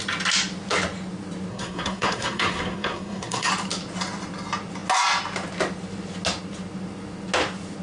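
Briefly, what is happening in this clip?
Irregular clicks and clacks of small sealed lead-acid batteries, plastic pieces and wire connectors being handled and seated in a metal UPS battery tray.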